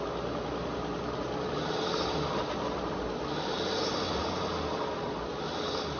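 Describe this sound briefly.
Off-road vehicle's engine running steadily at low speed on a dirt trail.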